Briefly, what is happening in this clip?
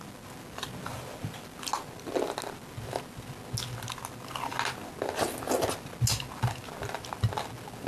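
Close-miked chewing and lip-smacking of two people eating rice, dal and chicken by hand, with many scattered wet mouth clicks.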